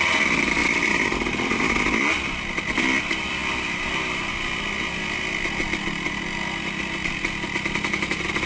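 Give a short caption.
Dirt bike engine running on a motocross track, heard from an onboard action camera.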